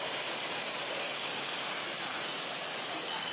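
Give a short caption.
Steady high-pitched hiss.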